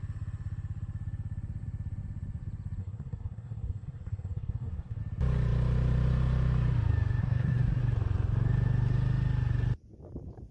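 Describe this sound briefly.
Motorbike engine running, its pitch rising and falling.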